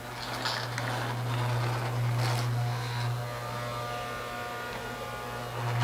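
Lionel model train running on its track: a steady low electric hum, with the running noise of the wheels on the rails growing louder about five and a half seconds in as the locomotive comes close.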